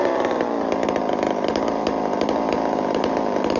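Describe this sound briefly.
McCulloch 797 two-stroke chainsaw running loud.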